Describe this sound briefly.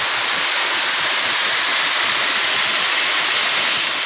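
Small waterfall pouring down rock into a shallow pool.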